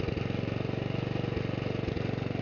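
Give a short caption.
Freshly rebuilt Tecumseh HSK70 7 hp single-cylinder four-stroke snowblower engine running steadily and loudly after being pull-started.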